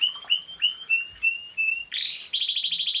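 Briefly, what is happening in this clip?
A songbird singing loudly: fast high trills, a run of short falling chirps.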